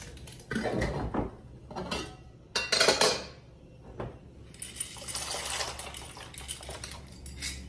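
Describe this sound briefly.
Kitchen clatter: knocks and clinks of cookware and a glass jar being handled.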